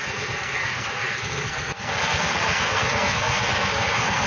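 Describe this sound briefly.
Tubewell running: a heavy stream of water gushing from the outlet pipe into a brick tank, over the steady low rumble of the pump's Petter diesel engine.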